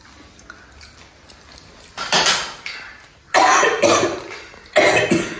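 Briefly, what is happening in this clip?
A person coughing from the burn of an extremely hot chili chip.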